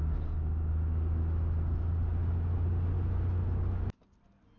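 Car engine drone and road noise heard inside the cabin while driving at motorway speed, steady and loud, cutting off suddenly about four seconds in.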